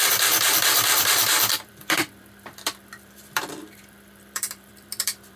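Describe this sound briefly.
Walnuts being chopped in a small hand-operated food chopper.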